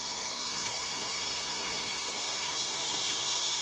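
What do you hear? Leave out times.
A sound decoder in a Bemo model RhB electric locomotive playing locomotive sounds through its small speaker while the model trains run. It gives a hiss that fades.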